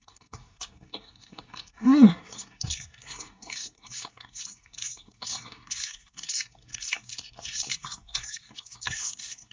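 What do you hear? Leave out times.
Close-up mouth sounds of a person eating black bean noodles (jjajangmyeon).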